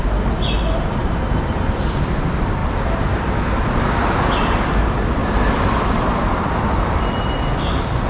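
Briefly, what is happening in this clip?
Steady city road traffic.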